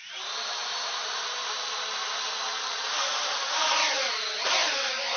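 Small home-built quadcopter's four motors and propellers spinning up from standstill into a loud whine. From about three seconds in, the pitch swings up and down as the motor speeds change.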